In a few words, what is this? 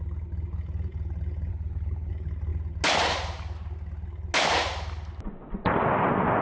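pistol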